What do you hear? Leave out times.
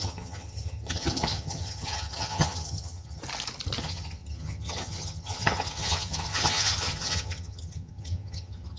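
Large decorative wall sticker sheet in its clear plastic film crinkling and crackling as it is handled, in several bouts with short pauses.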